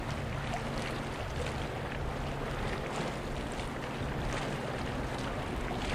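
A Type 23 frigate's engines humming low and steady as the ship passes, with wind and small waves lapping.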